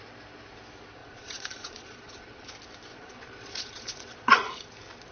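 Crispy skin of a whole roasted chicken crackling: a few faint crackles, then one louder crunch about four and a half seconds in.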